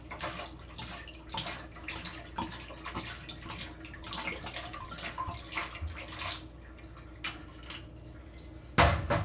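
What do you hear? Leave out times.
Kitchen handling sounds: glass bottles and dishes clinking and knocking against a counter, in many short sharp knocks.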